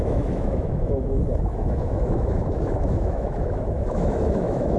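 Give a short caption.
Wind buffeting the microphone.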